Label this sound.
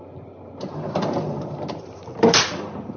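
faucet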